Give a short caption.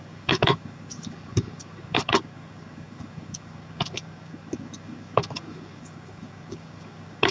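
Clear stamp on an acrylic block being inked on a stamp pad and pressed onto kraft cardstock, again and again: irregular light clicks and taps.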